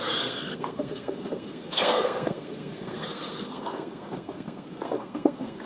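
A man breathing hard close to the microphone: four rushing exhales spaced a second or more apart, over a steady background hiss.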